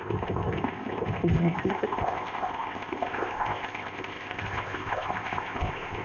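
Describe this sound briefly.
Muffled underwater sound from a submerged camera: water moving and gurgling against the housing, with muffled, unintelligible voices and a few brief gliding squeaks.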